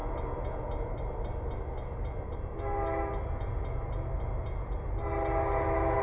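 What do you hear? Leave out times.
A diesel locomotive's multi-chime air horn blowing as the train approaches: several long blasts and one short one, the pattern sounded for a grade crossing, over a steady low rumble.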